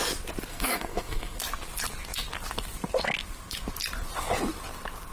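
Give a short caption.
Close-miked chewing of a soft, cream-filled, cocoa-dusted mochi: a string of short, irregular wet mouth clicks.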